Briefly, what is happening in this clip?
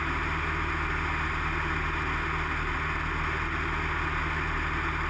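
Single-engine light aircraft's piston engine and propeller running steadily in flight, heard from inside the cockpit along with the rush of air.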